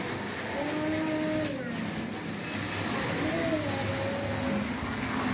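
Model steam tram locomotive on DC running along the layout track: the small motor's hum wavers up and down in pitch over a steady rolling noise from the wheels on the rails.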